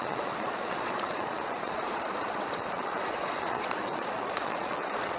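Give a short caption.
Shallow mountain river water rushing steadily over stones, with a few short sharp clicks.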